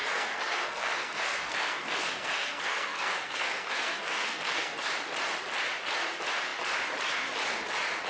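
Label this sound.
audience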